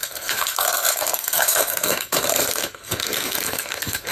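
Paper pockets and clear plastic packaging crinkling and rustling as hands handle them: a continuous crackle with many sharp little clicks.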